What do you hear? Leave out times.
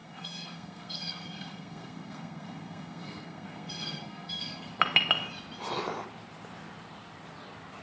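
Birds calling outdoors in short, repeated high chirps, singly and in pairs.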